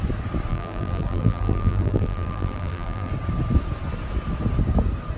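Airport apron ambience: a steady low rumble with irregular low buffeting, over a steady high-pitched whine.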